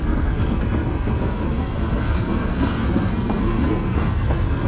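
Freight cars of a CN manifest train rolling past close by: steel wheels rumbling and clacking steadily on the rails, with a couple of sharper clanks near the middle.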